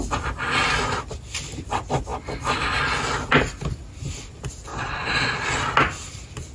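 A coin scratching the coating off a paper scratch-off lottery ticket on a hard table, in several short spells of rasping strokes, with two sharp clicks of the coin about three and five and a half seconds in.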